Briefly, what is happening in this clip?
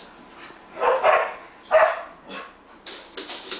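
Husky-type dogs playing.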